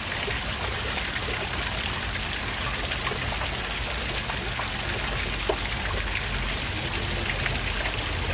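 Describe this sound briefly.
Small waterfall pouring down a rock face and splashing into a shallow pool, a steady, even hiss of falling and splashing water.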